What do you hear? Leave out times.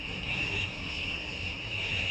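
Wind buffeting the microphone of a kiteboarder's head-mounted camera at riding speed, with water rushing under the board.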